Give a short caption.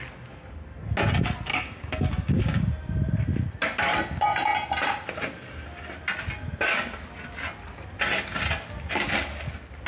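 A hand tool scraping and striking broken concrete rubble.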